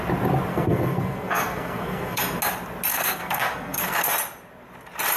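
Metal hand tools clinking and clattering in several quick bursts from about one and a half seconds in, over a steady low hum.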